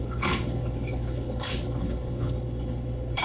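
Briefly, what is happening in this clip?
Metal tongs clinking and tapping against an enamelled cast-iron Dutch oven as short ribs are set back into the braising liquid.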